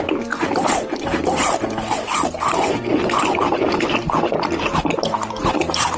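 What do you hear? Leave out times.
Close-miked ASMR eating sounds: wet chewing and crunching of ice cream bars, a rapid run of mouth clicks and smacks.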